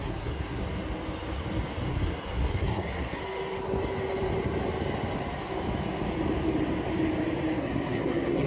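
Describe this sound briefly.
SNCF TGV high-speed trainset rolling slowly past, its traction equipment giving a steady hum over the rumble of the wheels, with knocks as the wheels cross rail joints.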